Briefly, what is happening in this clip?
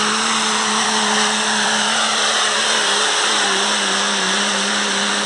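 Turbocharged diesel engine of a pro stock diesel pulling truck (a modified Ford pickup) run hard while pulling a sled.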